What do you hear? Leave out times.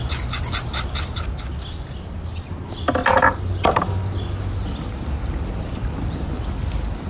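A knife scraping and rasping on a cow's hoof.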